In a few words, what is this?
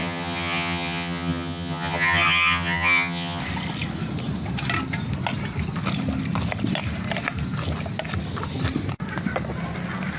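frying food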